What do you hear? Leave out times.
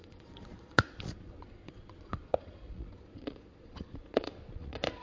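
Dry multani mitti (Fuller's earth clay) being bitten and chewed: sharp, irregular crunches and cracks between softer chewing.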